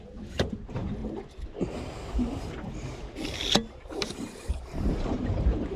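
Water slapping against the hull of a small fishing boat, with a low rumble and a few sharp knocks on the boat, the sharpest about three and a half seconds in.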